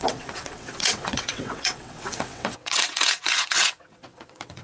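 Scattered metallic clicks of tools and bolts on a diesel engine's valve cover, then four short rasping bursts close together about three seconds in, as a cordless drill with a socket backs out the valve cover bolts.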